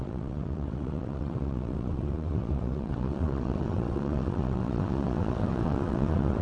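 Ocean surf breaking on a sandy beach, mixed with wind buffeting the microphone: a steady low rumble that grows slightly louder toward the end.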